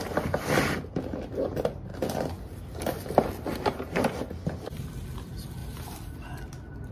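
Rustling and scattered clicks and knocks of belongings being handled while a suitcase is packed, with one sharper click about three seconds in.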